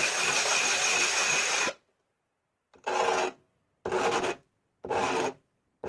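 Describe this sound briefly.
A Dremel rotary tool with a diamond disc runs on glass with a steady high whine.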